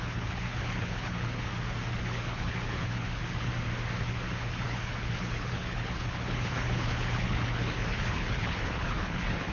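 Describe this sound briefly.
Cessna 182's six-cylinder piston engine and propeller droning steadily in cruise flight, a low hum under a steady rush of noise.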